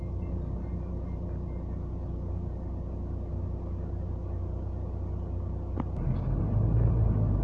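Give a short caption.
A double-decker bus's engine and road rumble, heard from inside on the upper deck while it drives.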